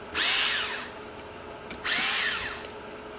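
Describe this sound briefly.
Small power drill-driver running in about eight short bursts, each spinning up and winding down, as it starts screws a thread or two into a rifle's top plate.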